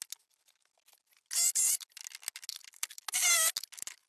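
Hand tool working metal and wood at the wall framing around a punctured copper pipe: small clicks and taps, and two short squealing scrapes about a second and a half apart.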